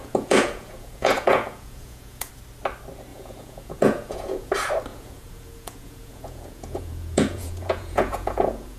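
Small plastic plugs being handled and pressed into the bearing hubs of a pair of Tacx jockey wheels: scattered light clicks and taps of plastic against plastic and the tabletop, with faint rustling between them.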